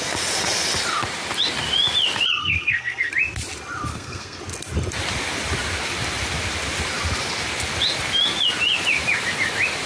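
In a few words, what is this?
bird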